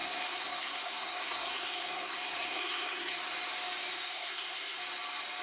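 Flexible-shaft carving handpiece running with a small burr grinding into a jade carving: a steady hiss over a constant motor tone.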